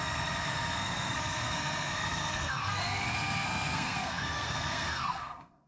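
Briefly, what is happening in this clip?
Electric food processor motor running at speed, mixing a thick raw fish-cake mixture, with a steady whine.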